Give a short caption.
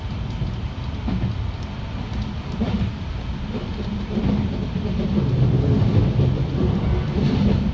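Electric commuter train running on the rails, heard from inside the driver's cab.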